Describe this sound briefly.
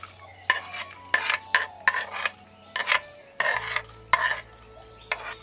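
Ingredients being put into a clay cooking pot and stirred or scraped with a spoon, in a run of short clattering, rustling strokes.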